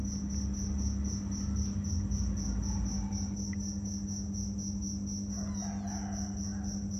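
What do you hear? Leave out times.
Crickets trilling steadily over a low hum.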